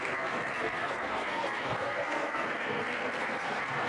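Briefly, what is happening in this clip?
Crowd applauding in a gymnasium, steady and loud.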